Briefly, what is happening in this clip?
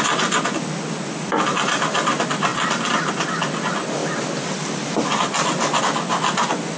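Hand scraping of solvent-softened traction-mat glue off a jet ski's gel-coated deck.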